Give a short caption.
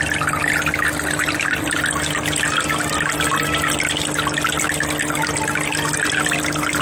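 Aquarium water trickling and bubbling steadily, with a steady low hum underneath.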